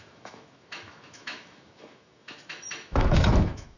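A few faint knocks about every half second, then a wooden door shutting with a loud thud and short rattle near the end.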